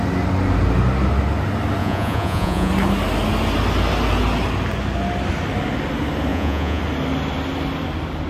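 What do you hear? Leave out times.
Street traffic: road vehicles running by.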